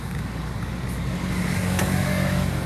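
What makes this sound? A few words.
vehicle engine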